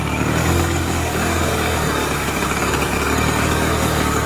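Hero HF Deluxe BS6's 100 cc-class single-cylinder fuel-injected engine running and being revved with the throttle, running unevenly: it is misfiring ('missing'), with the check-engine light on.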